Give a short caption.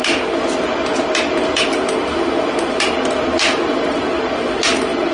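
Sharp clicks and knocks, about eight of them spaced irregularly, as frozen beetroot chunks are dropped and pushed into a red enamelled pot of borscht, over a steady low hum.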